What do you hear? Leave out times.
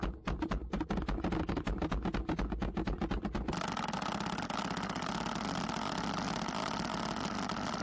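Tohatsu outboard motor running under way, with rushing wind and water noise.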